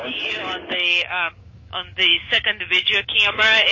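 Speech on the air-to-ground radio loop between the Soyuz crew and mission control, with a short pause about halfway through.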